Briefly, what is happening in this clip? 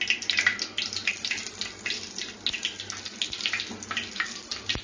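Mustard seeds spluttering in hot oil in a metal pan.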